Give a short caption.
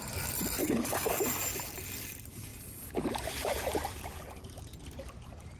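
A hooked rainbow trout thrashing at the surface close to the bank as it is fought in, giving irregular splashes and water sloshing against the shore.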